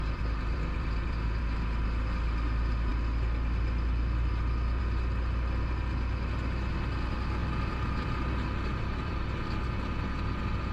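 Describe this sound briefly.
Heavy truck's diesel engine and road noise heard from inside the cab while driving.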